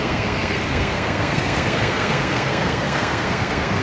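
Sea surf washing over a rocky shore: a steady rush of waves.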